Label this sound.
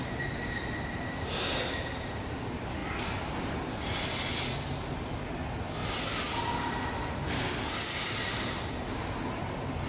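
breathing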